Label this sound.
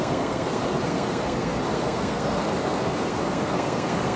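creek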